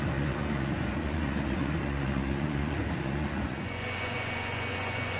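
Steady mechanical drone with a low rumble, from machinery on crane-testing footage. About four seconds in it drops to a quieter hum carrying a few steady high whining tones.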